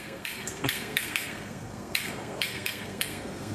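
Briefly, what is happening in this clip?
People's voices with scattered knocks and clatter.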